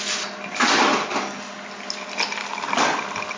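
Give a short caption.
Kitchen handling noises: clatter and clicks of dishes and utensils.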